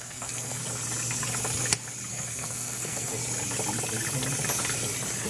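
GE dishwasher with a newly replaced motor running a test cycle: a steady low hum under the hiss of water inside the tub, with one sharp click about one and a half seconds in.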